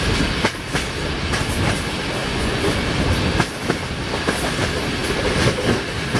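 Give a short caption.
Passenger train wheels rolling on the track, heard from an open carriage window.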